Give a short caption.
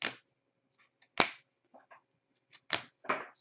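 Rigid plastic top-loader card holders clacking against one another as a stack of trading cards is flipped through one card at a time.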